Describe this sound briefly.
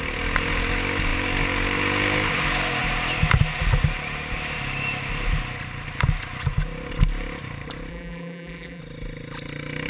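Dirt bike engine on a motocross track, revving up and down as the rider works the throttle, with steady wind noise on the microphone.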